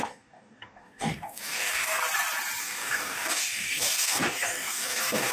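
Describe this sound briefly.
Kitchen-towel and toilet-paper rewinding machine running: a rushing hiss that dips and swells unevenly, with a few short knocks.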